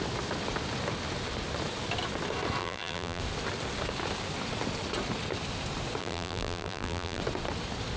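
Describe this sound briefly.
Food sizzling in a pan over a wood-fired firebox stove: a steady hiss scattered with small pops and crackles.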